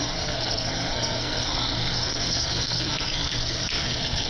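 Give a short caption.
Tap water running in a thin stream into a bathroom sink, a steady hiss with scattered small drips and splashes.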